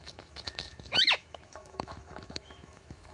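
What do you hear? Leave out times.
Parrots feeding at a seed pile.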